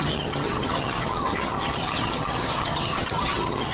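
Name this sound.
spoon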